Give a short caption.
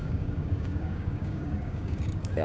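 Steady low background rumble.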